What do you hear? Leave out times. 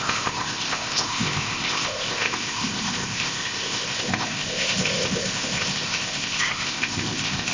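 Black cod (sablefish) frying in a pan, sizzling steadily as the oily fish renders its fat, with a few sharp clicks from a utensil.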